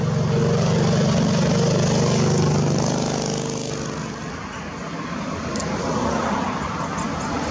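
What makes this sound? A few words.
traffic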